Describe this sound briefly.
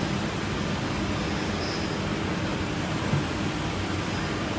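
CNC wood router at work, its spindle carving grooves into a wooden panel.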